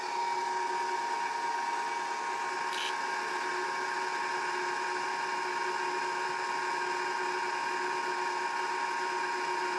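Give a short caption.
Baldor 7.5 hp three-phase electric motor running steadily on an undersized 400-watt Mitsubishi inverter, a constant hum and whine made of several held tones.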